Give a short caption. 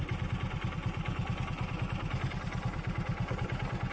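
Motorcycle engine running steadily with a rapid, even exhaust beat as the bike is ridden.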